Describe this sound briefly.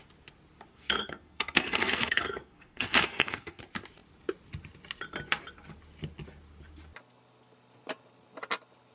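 A wooden spoon stirring and scraping Greek yogurt and blueberries in a glass cup, with light clinks against the glass.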